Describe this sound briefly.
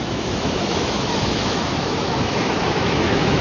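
Sea surf washing against a rocky shoreline.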